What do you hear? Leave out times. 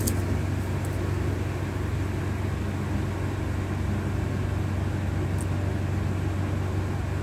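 Steady low electrical hum of running workshop equipment.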